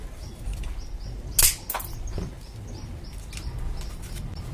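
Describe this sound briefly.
Handling noise from working with a plastic lamp holder, wires and a board: scattered small clicks and taps.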